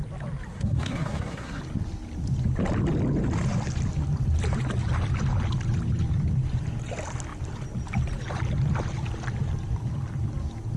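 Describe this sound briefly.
A kayak being paddled: paddle blades splashing and dripping in the water with scattered light knocks, under a steady low rumble of wind on the microphone of a bow-mounted GoPro.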